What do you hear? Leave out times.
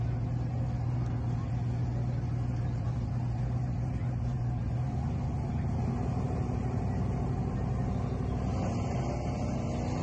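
Drag-race pickup truck's engine running loud and steady on the starting line.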